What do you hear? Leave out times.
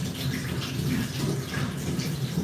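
Water running steadily from a tap into a sink, with a few light clicks and knocks.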